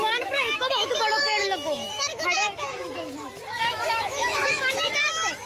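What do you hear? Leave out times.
Children's voices, several talking and calling out at once, high-pitched and continuous.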